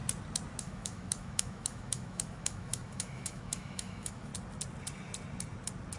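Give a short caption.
Newton's cradle.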